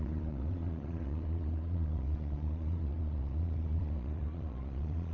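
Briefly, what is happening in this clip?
Steady drone of a small propeller-driven banner-towing plane's engine overhead, over a constant low rumble.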